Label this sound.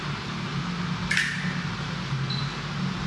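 fencing blades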